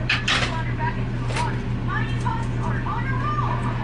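Two sharp clicks close together near the start, then a faint voice in the background over a steady low hum.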